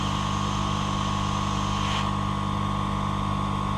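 Yihua 968DB+ hot air gun blowing steadily onto a solder-filled bullet connector: an even whir and hiss with a faint constant hum.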